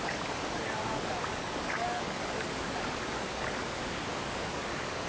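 Single-bladed paddle dipping and pulling through river water from a small boat, a stroke about every second and a half, over a steady hiss of moving water.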